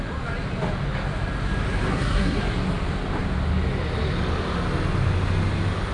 Jingu Ln., Sec., Changping Rd., Beitun Dist. - walking in the Street
Walking through the market
Taichung City, Taiwan, 22 March 2017